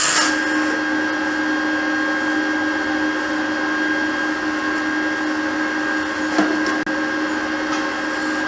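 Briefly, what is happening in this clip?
MIG welder striking a tack weld.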